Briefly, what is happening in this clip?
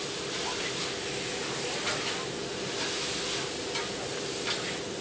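Gopchang and vegetables stir-frying on a hot flat iron griddle: a steady sizzle, with the sharp clack and scrape of metal spatulas striking the griddle now and then.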